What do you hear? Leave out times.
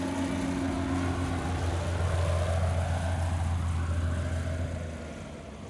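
Cessna 185 floatplane's IO-550 six-cylinder engine and propeller droning loudly and steadily inside the cockpit.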